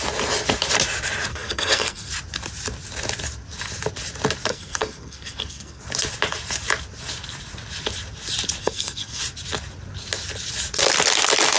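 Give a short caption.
Paper stationery being handled close up: sheets of printed material paper and a stack of note paper rustling, crinkling and being flicked through.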